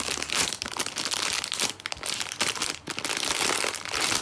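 Clear plastic packaging bag crinkling as hands grip and squeeze a foam squishy toy inside it: a dense, irregular run of crackles.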